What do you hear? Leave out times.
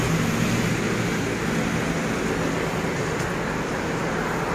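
Steady road traffic noise from cars and motorcycles on a busy multi-lane city road.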